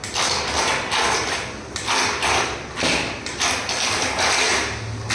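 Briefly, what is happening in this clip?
Small battery-powered RC crocodile boat driven on bathtub water in short bursts, its motor and propeller churning and splashing.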